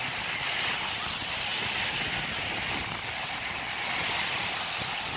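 Beach ambience: surf washing steadily onto the sand, with wind rumbling on the microphone and faint distant voices of beachgoers.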